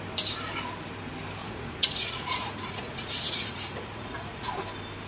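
White plastic spatula stirring a thick prawn-and-yam curry in an aluminium kadai, scraping against the metal pan in several separate strokes.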